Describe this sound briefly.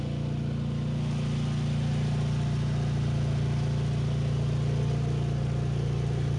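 Wheel Horse 520-SC garden tractor's engine running steadily as the tractor drives, heard from inside its enclosed cab, with small rises and falls in engine speed.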